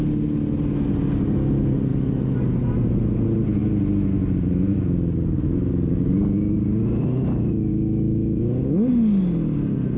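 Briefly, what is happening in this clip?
Benelli TNT 600i's inline-four engine running under way, its revs repeatedly dropping and climbing again.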